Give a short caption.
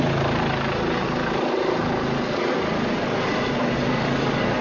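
Trauma helicopter, an Airbus EC135, flying low overhead as it comes in to land.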